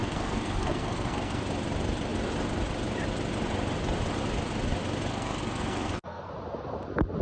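Steady rush of hurricane wind and rain. About six seconds in it cuts abruptly to a closer recording where strong gusts buffet the microphone with several sharp thumps that grow louder toward the end.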